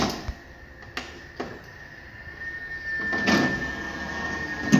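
Sharp CMS-R260CD CD player: open/close button clicks and the disc tray motor sliding the tray out, with several clicks and knocks and a steady high whine joining about halfway. The tray will not stay open.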